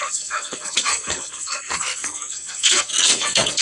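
A dog whining in a series of short bursts, loudest in a cluster about three seconds in.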